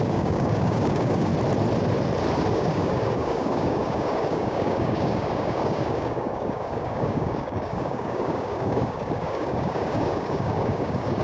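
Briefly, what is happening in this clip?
Steady wind buffeting on the microphone of a fast-moving vehicle, mixed with a continuous low running rumble.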